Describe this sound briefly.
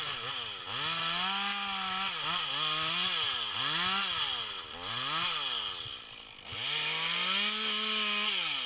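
Chainsaw cutting through the dead Douglas fir's trunk.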